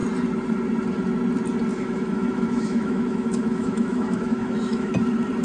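Air fryer running: a steady fan hum, with a few faint clicks on top.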